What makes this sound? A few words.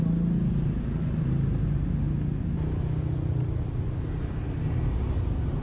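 scooter engine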